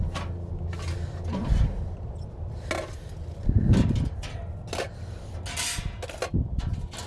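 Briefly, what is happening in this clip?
Sheet-metal parts of a homemade wood stove clanking and scraping as stovepipe sections and other pieces are pulled out of its firebox and set on top: irregular metallic knocks and clatters.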